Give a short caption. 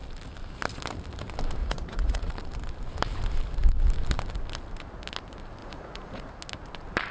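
Campfire of burning twigs and branches crackling, with sharp pops scattered throughout.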